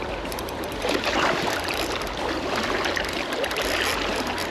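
River water rushing and splashing, with irregular small splashes over a steady wash.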